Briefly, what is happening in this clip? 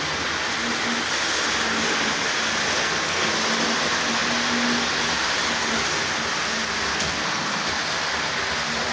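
Model trains running on a OO-gauge layout, a Hornby class 31 diesel and a Hornby Helmingham Hall: a steady rush of small wheels on the track with a low motor hum that comes and goes.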